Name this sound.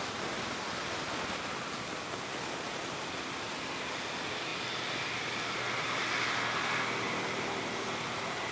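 background hiss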